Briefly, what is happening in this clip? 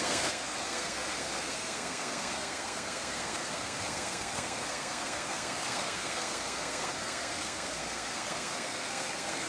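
Fast stream rushing over rocks in a whitewater rapid: a steady, loud rush of water.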